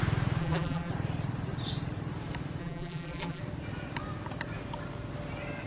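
A low engine rumble from a motor vehicle fades away. A few faint high chirps come near the end.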